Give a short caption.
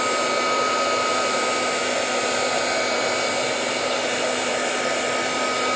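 Small mint-green craft heat gun running steadily, blowing hot air: an even rushing hiss with a thin steady whine on top.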